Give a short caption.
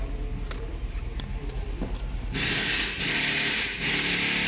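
Infiniti engine idling with a low, steady hum just after being restarted following an engine-computer software update.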